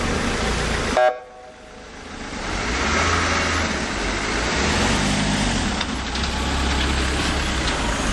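Fiat Doblò van driving past and away, its engine and tyres heard over a steady low rumble. About a second in there is a short, loud pitched blip, then the sound drops away suddenly and swells back up over the next second or so.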